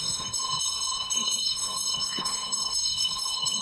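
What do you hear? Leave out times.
A sustained high ringing of several steady tones held together.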